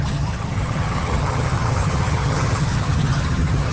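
Radio-controlled float plane's motor and propeller buzzing faintly and steadily as it taxis on the lake, under gusty wind rumbling on the microphone.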